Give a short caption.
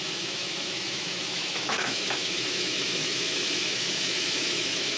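Sliced onions sizzling in butter in a large aluminium pot: a steady frying hiss.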